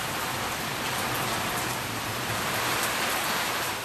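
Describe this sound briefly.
Heavy tropical-storm rain pouring down as a steady, even hiss.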